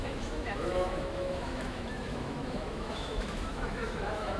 cologne, neumarkt, strrassenunterführung, passage
soundmap: köln/ nrw
rolltreppeneinfahrt und gang durch die neumarkt unterführung, passage nachmittags, rolltreppenauffahrt platz mitte
project: social ambiences/ listen to the people - in & outdoor nearfield recordings
1 June